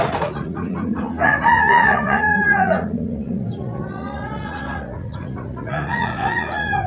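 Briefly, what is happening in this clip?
Three rooster crows.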